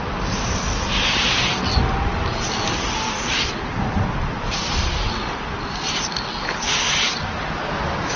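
Aerosol spray-paint can fitted with a Montana Level 6 fat cap, hissing in about six separate bursts, each under a second to about a second and a half long, as lines are sprayed. A low background rumble runs underneath.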